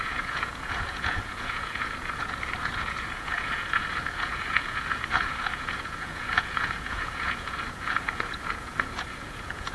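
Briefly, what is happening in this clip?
Mountain bike rolling steadily over a gravel and dirt forest track: tyre noise on the gravel, with frequent small clicks and rattles from stones and the bike.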